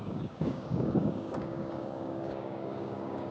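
Steady vehicle engine hum with a faint background noise of air and traffic, heard from inside a car cabin.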